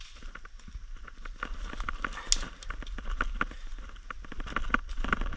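Bypass loppers cutting through sapling stems and brush, with irregular cracks, snaps and rustling of twigs and dry leaves, and one especially sharp crack about two and a half seconds in.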